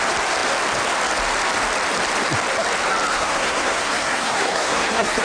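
Studio audience applauding steadily, with laughter mixed in, in response to a joke.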